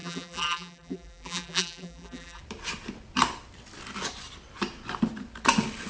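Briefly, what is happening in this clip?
Irregular metallic clicking and clatter as a removed loudspeaker driver's metal frame is handled and worked at with a screwdriver.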